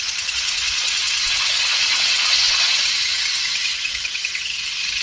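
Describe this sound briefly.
Garden sprinkler spraying water: a steady hiss, with a fast, faint ticking that comes and goes as the sprinkler swings.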